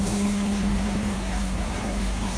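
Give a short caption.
Siemens C651 metro train standing at a platform with its doors open, its onboard equipment giving a steady low electrical hum over a deeper rumble; the hum briefly dips a few times.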